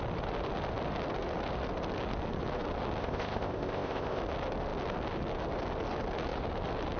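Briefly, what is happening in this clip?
Steady rush of wind on the microphone mixed with the road and engine noise of a car driving.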